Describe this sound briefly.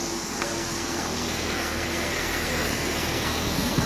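A car comes up from behind and drives past at low speed.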